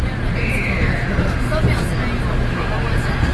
from Zhongxiao Xinsheng Station to Minquan West Road station, Binaural recordings, Sony PCM D50 + Soundman OKM II